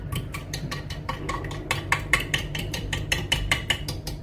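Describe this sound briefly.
A fork beating eggs, milk and cream in a glass bowl.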